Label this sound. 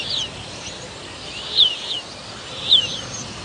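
bird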